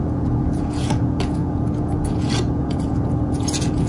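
Glossy trading cards sliding against one another as a stack is thumbed through by hand: a few faint, brief swishes at uneven intervals.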